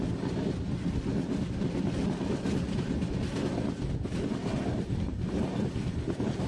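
Running noise of the Bengaluru–Mumbai Udyan Express passenger train, heard from the open doorway of one of its moving coaches: a loud, steady rumble of wheels on rail with a few knocks over rail joints. It cuts off suddenly near the end.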